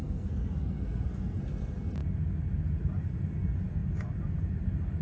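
Steady low rumble inside the cabin of an Airbus A330-200 taxiing after landing, with a couple of faint clicks.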